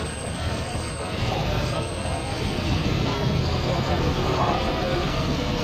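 An engine running steadily with a low rumble, with people talking over it.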